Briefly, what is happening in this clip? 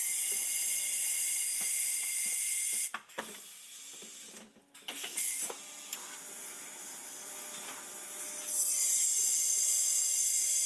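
Kase Equipment heat transfer pail labeler running through its cycle: sharp clacks from its air cylinders and moving parts come at uneven intervals over a steady machine hum with held tones.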